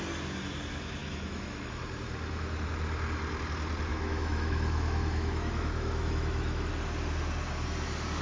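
Motor vehicle running steadily: a low engine drone under a broad rush of road and wind noise, swelling a little toward the middle.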